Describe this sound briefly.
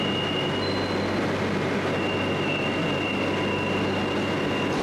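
A Madrid Metro Line 10 train running through the station with a loud, continuous noise of wheels and motors.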